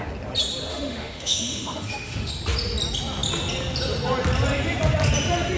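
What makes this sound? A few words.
basketball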